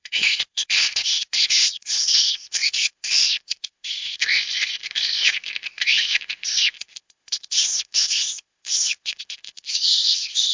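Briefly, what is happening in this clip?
Edible-nest swiftlet calls played as a swiftlet-house lure track.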